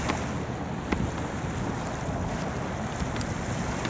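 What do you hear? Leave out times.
Distant roar of a Falcon 9 rocket's first-stage engines during ascent: a steady rumbling noise, with scattered sharp crackles through it.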